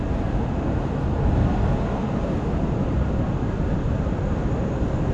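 Steady city street noise with a low traffic rumble, no single sound standing out.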